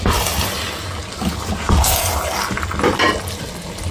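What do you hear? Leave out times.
A wooden spatula stirring wet, simmering jollof rice in a stainless steel pot, with a few sharp knocks of the spatula against the pot.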